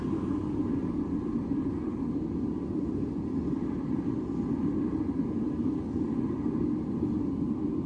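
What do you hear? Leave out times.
Waste-oil burner firing at full flame: its electric blower and the oil flame jetting from the burner make a steady, even rushing noise.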